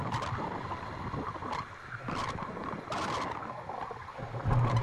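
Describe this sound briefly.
Whitewater rapids rushing and splashing close around an open canoe, with frequent sharp splashes and knocks as waves break over the bow and spray cover.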